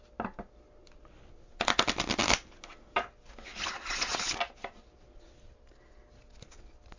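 A deck of tarot cards being shuffled by hand: two quick runs of rapid card flutter, about two and four seconds in, with a few single card clicks between.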